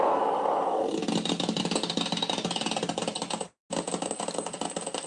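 Experimental noise from an open spring reverb tank driven through a feedback pedal: a loud drone gives way about a second in to a dense crackling, rattling texture. The sound cuts out completely for a split second, then returns with a thin high whine over the crackle.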